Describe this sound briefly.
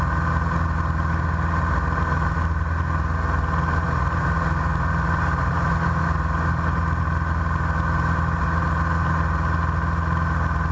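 Single-engine light aircraft's piston engine and propeller running steadily in cruise, heard from inside the cockpit.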